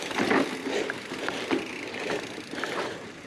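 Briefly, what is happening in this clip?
Mountain bikes riding down a dirt singletrack: tyres rolling over dirt and leaf litter, with scattered clicks, knocks and rattles from the bikes going over roots and bumps.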